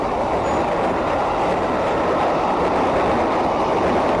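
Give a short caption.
Electric multiple-unit commuter train passing close by at speed: a loud, steady rush and rumble of steel wheels on the rails as the cars go past.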